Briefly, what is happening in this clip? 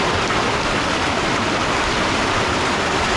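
Steady rushing of a bush stream.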